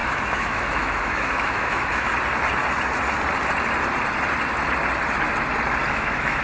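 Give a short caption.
Steady, even background rush of road traffic, with no distinct sounds standing out.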